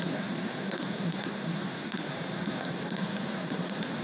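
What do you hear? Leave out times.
Wood campfire crackling: irregular sharp pops and snaps over a faint steady hiss.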